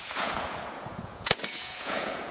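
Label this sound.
shotgun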